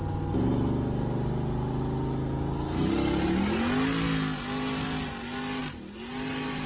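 Chevrolet Camaro drag car engine running loudly at a steady note, then revving hard from about three seconds in under acceleration, its pitch rising and dropping back twice as it shifts up through the gears.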